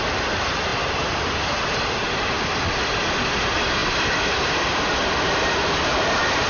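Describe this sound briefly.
Freight cars of a long train rolling steadily past: a continuous rush of steel wheels on the rails.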